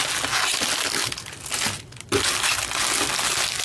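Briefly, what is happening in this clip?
Wrapping on Bowman Jumbo baseball-card boxes and packs being torn and crinkled as they are opened, in bouts of rustling, with scattered sharp knocks and taps from the boxes being handled.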